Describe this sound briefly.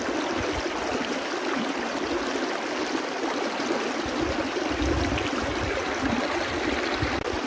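A brook flowing: a steady, even rush of running water.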